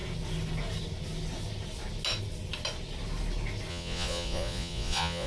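A few sharp metal clinks of a ladle against a stainless steel cooking pot, three in all, over a steady low hum.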